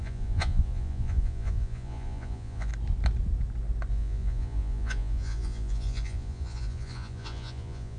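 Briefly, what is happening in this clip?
Small plastic clicks and rattles of a motion detector's housing and its wires being handled while the detector is wired, heard in scattered bunches over a steady low hum.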